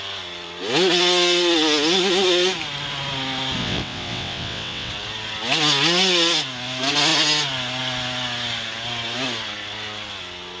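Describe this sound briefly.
A Kawasaki KX105 supermini's two-stroke engine, heard from the rider's helmet, revving hard and dropping back as he goes on and off the throttle through the corners. There are about seven loud throttle surges.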